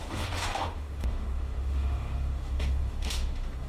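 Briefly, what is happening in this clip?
Irregular metallic clicks and knocks of tools and bicycle parts being handled as a bike is worked on in a repair stand.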